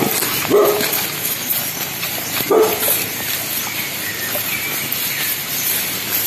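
Three short, loud animal calls, two close together and a third about two seconds later, over quiet farmyard background.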